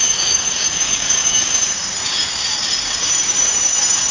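Freight train of tank-container wagons rolling past on the track, its wheels squealing in several steady high-pitched tones over a continuous rolling noise.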